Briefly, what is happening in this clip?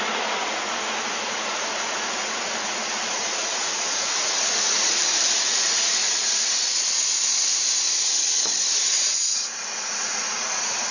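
Compressed air hissing from a tractor-trailer's brake air system, escaping through open air-line couplings (glad hands). It gets louder and brighter.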